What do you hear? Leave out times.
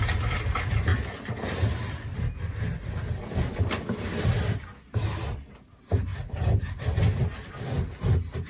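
Plastic spatula scraping dampened popcorn texture off a drywall ceiling in short, repeated strokes.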